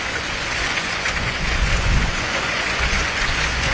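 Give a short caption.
Steady rain with rolling thunder.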